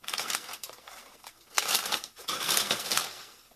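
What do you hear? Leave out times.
Someone rummaging through a pantry shelf.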